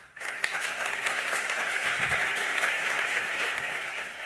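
A small audience applauding, starting about half a second in and tapering off near the end.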